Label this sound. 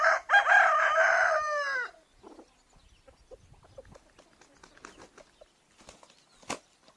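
rooster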